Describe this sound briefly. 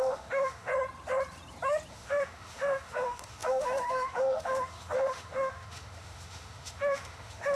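A pack of three beagles baying as they run a rabbit's scent trail.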